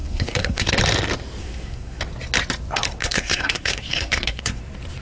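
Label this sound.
handling noise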